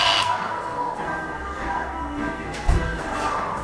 Berlin, Hobrecht- / Bürknerstr. - Bürknereck
barkeeper prepares orange juice. early evening, no guests except the recordist.
Berlin, Germany, 29 September